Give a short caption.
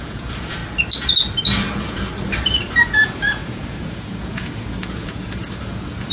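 Baby capuchin monkey, 11 weeks old, making many short, high chirping calls, unhappy at being in his cage.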